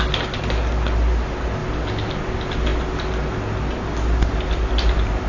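Computer keyboard being typed on, irregular runs of key clicks over a low steady hum.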